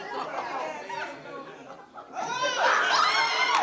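Congregation voices reacting in a church hall: scattered talk from several people, quiet at first and growing louder about two and a half seconds in.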